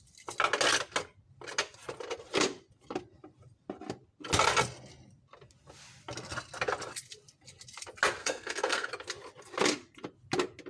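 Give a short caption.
Hard plastic toy parts handled by hand: irregular clicks, knocks and clatter as a plastic toy jet's canopy and pieces are moved and set down on a table.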